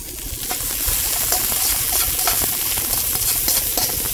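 Shrimp and vegetables sizzling in a hot wok while being tossed with metal tongs, which tick and scrape against the pan. The sizzle swells about a second in.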